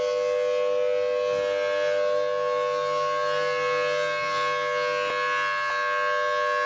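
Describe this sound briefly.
Federal Signal Thunderbolt 1000T outdoor warning siren sounding its steady alert signal. It holds one unchanging pitch whose loudness swells and fades gently as the rotating horn sweeps around.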